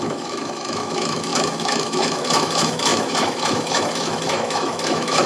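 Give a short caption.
Domestic electric sewing machine stitching a narrow edge seam at a slow, steady speed, each needle stroke ticking in a fast even rhythm.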